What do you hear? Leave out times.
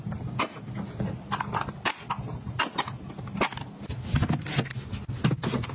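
Metal pet-food tins being set down, stacked and slid into rows on a shelf: many small irregular clinks, knocks and scrapes over a steady low hum.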